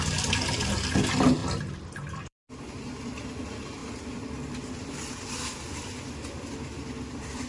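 Water running from a tap, which stops at a cut about two and a half seconds in, leaving a quieter steady hiss.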